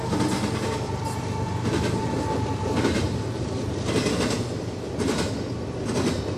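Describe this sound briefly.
Freight train cars rolling past, their wheels clicking steadily over rail joints in a repeating clickety-clack over a running rumble.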